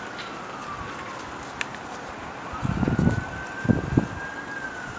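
A siren wailing slowly down and up in pitch, one long cycle. Two low rumbling thumps about three and four seconds in are louder than the siren.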